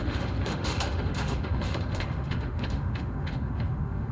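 Wheels of a departing passenger train clicking over rail joints: a quick run of ticks, about four or five a second, that fades away over roughly three and a half seconds, over a low steady rumble.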